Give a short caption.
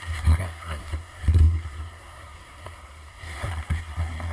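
Wind buffeting the camera microphone in gusty surges, over the wash of shallow surf. A few sharp clicks.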